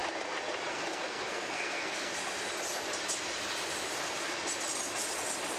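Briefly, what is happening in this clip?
Freight cars of a passing train (tank cars, a covered hopper and a boxcar) rolling by close at hand: a steady, unbroken rumble and rattle of steel wheels on the rails.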